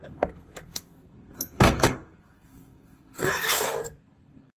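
Handling noises on a wooden workbench: a few light clicks, then two loud knocks just before two seconds in, then about a second of scraping and rustling as the camera is picked up and moved. The sound cuts off suddenly near the end.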